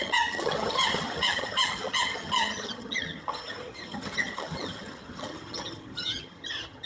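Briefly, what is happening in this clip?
Eurasian coots fighting on the water: a long run of short, sharp calls in quick succession.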